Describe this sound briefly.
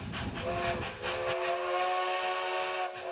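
1941 ALCO 2-8-2 Mikado steam locomotive working upgrade, its exhaust chuffing in a steady, regular beat.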